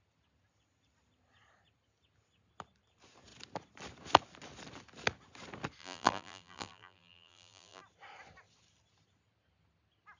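Feet stamping and shuffling on grass close to the microphone, with clothing rustling: a burst of sharp thuds lasting about three seconds. A few short bird calls near the end.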